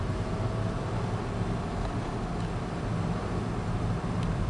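Steady engine and road rumble of a moving car, heard inside the cabin.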